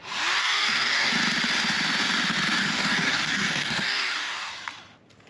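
Small battery-powered chainsaw spinning up, cutting into brush for a few seconds with a rougher, crackling sound under the motor's steady whine, then winding down.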